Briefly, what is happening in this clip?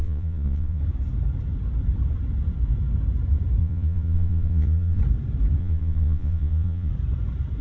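Steady low rumble inside a moving car's cabin: engine and tyres running over a worn, patched road surface, with a few faint clicks.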